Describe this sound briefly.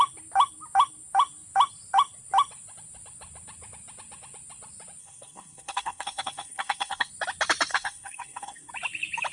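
Waterhen calling.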